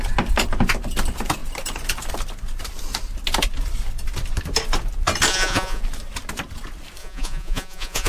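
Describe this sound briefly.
Steady low rumble on a cod fishing boat at sea.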